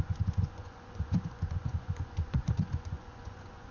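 Typing on a computer keyboard: quick flurries of keystrokes with short pauses between them.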